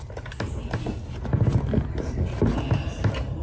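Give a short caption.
Small plastic clicks and taps as the cassette door is pressed and worked against the back of a Cricket doll, its clips not yet seating.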